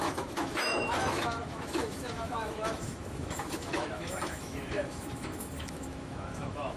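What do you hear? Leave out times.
Indistinct voices of several people talking, with scattered metallic clicks and clanks as an ammunition belt is handled at a deck-mounted heavy machine gun.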